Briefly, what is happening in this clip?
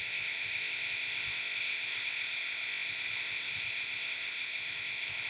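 1986 Polaris Indy Trail 488 fan-cooled two-stroke snowmobile running steadily at trail speed, engine and track droning with a steady high-pitched whine over it.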